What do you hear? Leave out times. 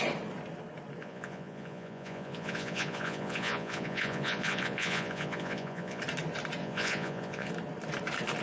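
Plastic food sachets crinkling and crackling irregularly in the hands as they are squeezed and opened over a pot, the pickled bamboo shoot sachet being emptied into the soup.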